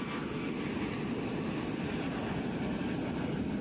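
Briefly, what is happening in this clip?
Jet aircraft flying past in formation: a steady jet noise with engine whine tones gliding slowly down in pitch.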